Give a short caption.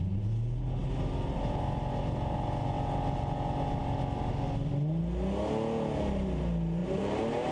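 Holden VT Commodore saloon car's V6 engine, heard from inside the cabin: idling with repeated short throttle blips while held on the starting grid.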